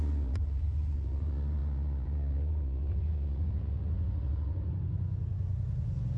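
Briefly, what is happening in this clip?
Jeep Comanche off-road truck's engine working under load while crawling a rocky trail, its revs rising and falling over and over.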